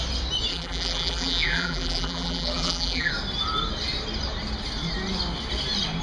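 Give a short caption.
Many caged songbirds chirping and twittering at once.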